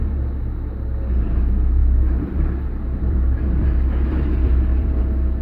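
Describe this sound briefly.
Car engine idling while parked, heard from inside the cabin as a steady low rumble.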